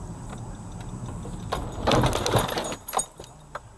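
Steady car road rumble heard from inside the cabin, then about two seconds in a loud half-second burst of crunching and rattling knocks, typical of a vehicle collision impact. A few sharp clicks follow, and the rumble dies down as the car comes to a stop.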